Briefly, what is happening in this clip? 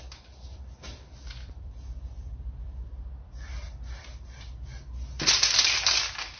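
Aerosol spray-paint can hissing in repeated bursts as paint is sprayed onto paper.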